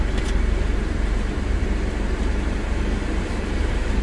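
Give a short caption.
Car engine idling, a steady low rumble heard from inside the cabin.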